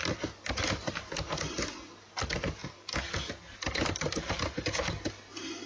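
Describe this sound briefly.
Fast typing on a computer keyboard.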